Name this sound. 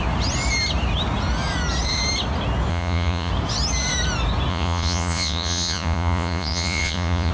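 songbird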